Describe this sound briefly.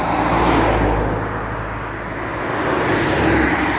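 Cars passing on a road one after the other.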